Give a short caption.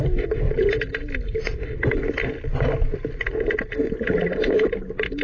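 Muffled underwater sound through a camera's waterproof housing as a diver swims past: bubbling and gurgling water with many scattered sharp clicks and knocks over a steady hum.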